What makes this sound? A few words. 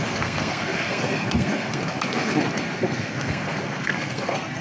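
wind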